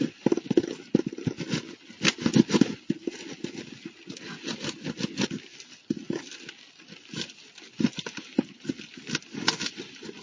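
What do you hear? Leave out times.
A cardboard toy box being worked open by hand: irregular clicks, scrapes and crinkles of cardboard and packaging, with no steady pattern.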